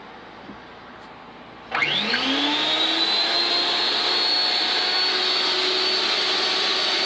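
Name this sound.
pipe threader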